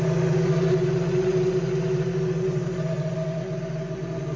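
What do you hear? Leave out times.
Supercharged 1.8-litre VVT four-cylinder Miata engine with an M45 supercharger, running at a steady idle with no revving.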